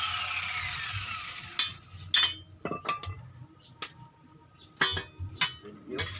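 A power tool spins down with a falling whine and stops about one and a half seconds in. It is followed by a run of light, ringing clinks and taps, about eight of them spread unevenly over the rest of the time.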